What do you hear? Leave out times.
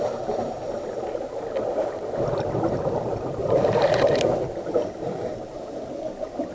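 Muffled underwater noise heard on a diver's camera.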